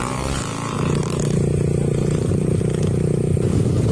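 Trail motorcycle engine running steadily, a little louder from about a second in.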